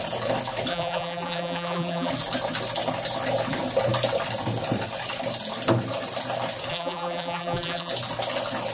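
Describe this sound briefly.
Steady rush of running water, like a tap left running into a basin or bucket in a small bathroom, with a few light knocks of plastic clothes hangers being handled.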